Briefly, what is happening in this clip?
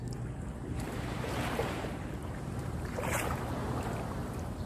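Seawater lapping and sloshing close to a phone held at the surface by a swimmer.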